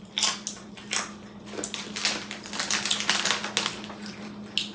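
Doritos tortilla chip being crunched while chewing: a run of short, crisp crackles, densest from about two to four seconds in, over a faint steady hum.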